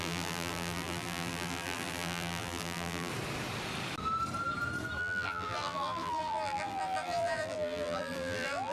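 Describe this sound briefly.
Busy road traffic: the steady hum of passing cars and motorbikes, with voices in the background.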